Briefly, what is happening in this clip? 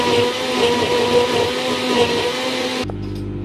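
Electric blender running at speed, blending a smoothie, with a steady motor hum under the whirring.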